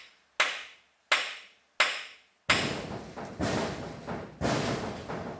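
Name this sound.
knocking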